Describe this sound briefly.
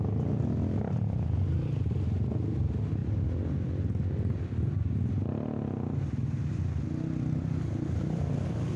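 Trail motorcycle engines running as several dirt bikes are ridden through a shallow, rocky river.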